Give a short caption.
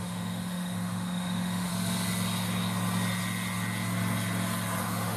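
Zenith STOL light aircraft's engine and propeller at take-off power, a loud steady drone with two low tones held level throughout.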